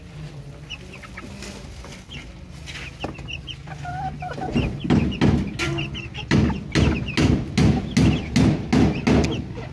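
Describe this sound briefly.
Chickens clucking, with a few scattered single knocks.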